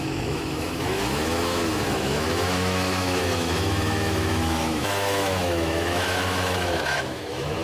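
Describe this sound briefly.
Engine of a vehicle towing a yatai food-stall cart out of its lot. A steady engine note.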